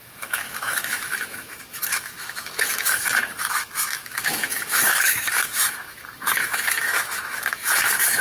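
Accordion-folded paper strips rustling and crinkling as hands overlap and press the two strips together at their glued ends, in short irregular bursts starting a few seconds in.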